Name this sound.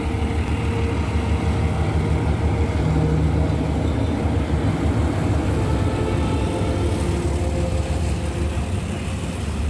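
freight train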